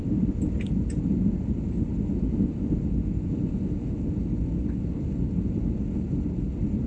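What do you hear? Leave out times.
Steady low rumble of a jet airliner cabin during the descent to landing: engine and airflow noise heard from inside at a window seat.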